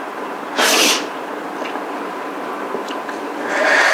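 A woman crying: a sharp, sniffling breath about a second in, then another sobbing breath starting near the end.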